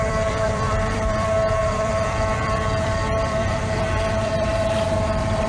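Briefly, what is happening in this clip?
Racing outboard engines running at steady high revs on the water: a continuous high-pitched whine over a low rumble.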